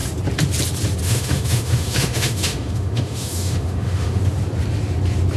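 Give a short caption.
Hands handling things on a kitchen countertop: scattered taps, knocks and rubbing as a placemat is moved and laid flat. There is a steady low hum underneath.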